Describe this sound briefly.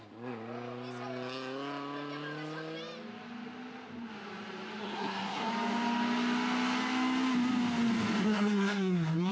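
Renault Clio race car's engine revving hard and easing off as it threads a cone slalom. Its pitch rises and falls in long sweeps.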